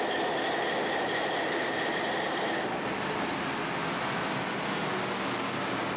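ABC eight-cylinder marine diesel engine running loud and steady just after start-up, its revs up at about 600 rpm. A high steady whine over it stops about three seconds in.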